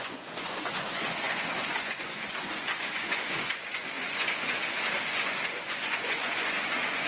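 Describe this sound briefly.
Nickel- to quarter-sized hail pelting down with heavy rain: a dense, steady clatter of countless small impacts, like popcorn.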